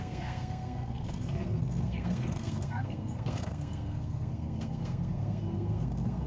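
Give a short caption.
Interior sound of an Irisbus Citelis 10.5 m CNG city bus on the move: a low engine drone with a thin whine that rises and drops several times as the bus pulls away, shifts and slows, with rattles and clicks from the body.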